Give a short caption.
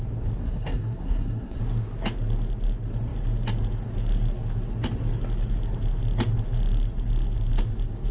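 Bicycle ride recorded on a bike-mounted GoPro: a steady low rumble of wind and road vibration, with scattered clicks and rattles as the bike rolls over bumps in the pavement.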